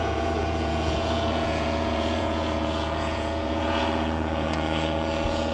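Powered paraglider's engine and propeller droning overhead at one steady pitch, with a strong low hum under it.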